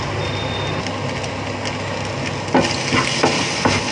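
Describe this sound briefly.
A wooden spatula scraping and knocking against a small nonstick frying pan as leftover rice with egg and minced pork is stir-fried until dry.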